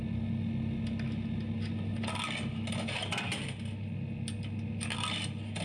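A small coin machine running with a steady low hum, starting abruptly. Coins clink and rattle through it in two clusters, about two and a half seconds in and again about five seconds in.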